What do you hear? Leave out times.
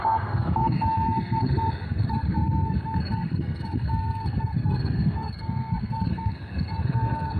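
Shortwave Morse beacon on 5156 kHz received in USB on a Tecsun PL-680 portable, heard through its speaker: a single pitched tone keyed over and over, sending the channel marker letter "L" in an unbroken loop.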